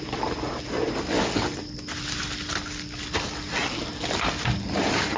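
Bubble wrap crinkling and rustling as a bubble-wrapped item is handled and pulled out of a fabric carrying case, with a few sharp clicks; the loudest comes near the end.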